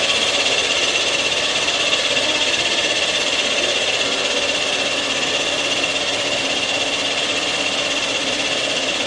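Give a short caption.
Rottler F90Y CNC machine's spindle milling the cast-iron firedeck of a CAT 3500 engine block around the water holes: a steady, high-pitched cutting whine and hiss.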